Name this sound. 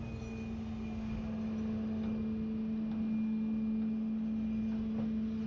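tow truck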